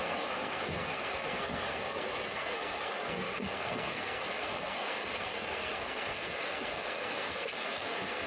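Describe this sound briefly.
Steady rush of a swollen, muddy creek running fast over a shallow riffle, the water high after rain.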